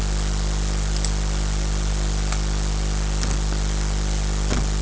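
Steady low electrical hum on the recording, with a few faint computer mouse clicks.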